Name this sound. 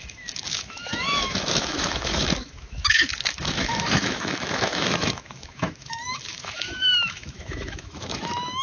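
macaque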